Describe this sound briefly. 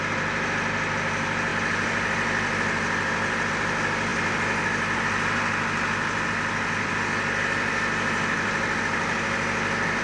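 Fishing boat's engine running steadily while the boat is under way, heard from on deck.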